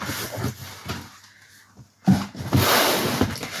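Handling noise from a cardboard box: rustling and scraping, a pause of about a second, then a sharp knock just past halfway followed by more rustling and scraping.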